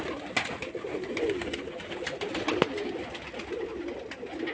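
A flock of domestic pigeons cooing continuously, with many sharp taps scattered through it as the birds peck grain off a concrete floor.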